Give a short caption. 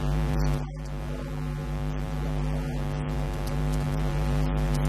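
Steady electrical mains hum with a buzzing stack of overtones, slowly growing louder.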